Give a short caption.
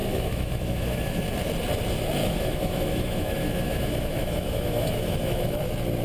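Twin-engine propeller airplane's engines and propellers running, heard inside the cockpit while it moves on the ground.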